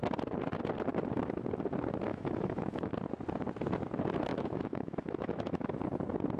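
Airflow rushing over the microphone in flight: a steady windy rush with irregular gusty buffeting.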